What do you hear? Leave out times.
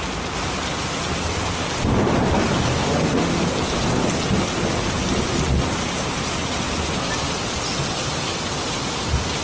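Steady heavy rain falling.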